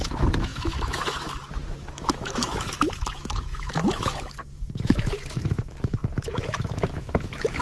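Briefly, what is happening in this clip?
Water splashing and sloshing as a hooked fish is played and scooped into a landing net beside a float tube, with irregular clicks and knocks of handling the rod and net.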